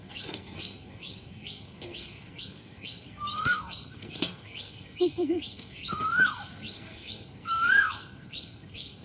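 Birds calling: one repeats a short high chirp about twice a second, while another gives a louder whistled call that rises and then falls, three times in the second half. A few faint knocks come between them.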